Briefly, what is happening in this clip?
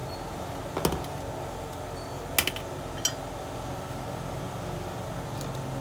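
A handful of sharp plastic clicks and taps as a Tecno 528 button phone is taken apart on a workbench.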